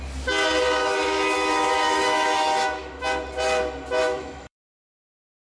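Diesel locomotive air horn sounding one long blast followed by three short blasts over a low engine rumble. The sound cuts off suddenly about four and a half seconds in.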